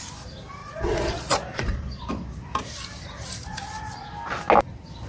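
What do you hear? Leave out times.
Bricklayer's steel trowel scraping and tapping on bricks and wet cement mortar.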